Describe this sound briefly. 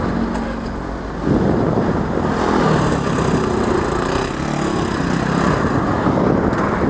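Road traffic heard from a moving bicycle: engines of cars and a scooter over steady road and wind noise.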